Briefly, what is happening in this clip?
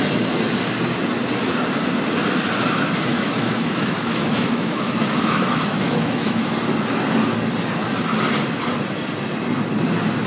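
Double-stack intermodal freight train's well cars rolling past close by: a steady rumble of steel wheels on rail.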